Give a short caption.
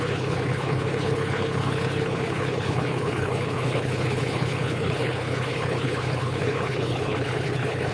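John Deere 5405 4WD tractor's three-cylinder diesel engine running as the tractor drives along, heard from the driver's seat.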